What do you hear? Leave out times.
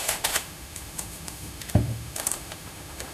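A small plastic spatula scraping pressed eyeshadow out of the pans of a toy makeup palette.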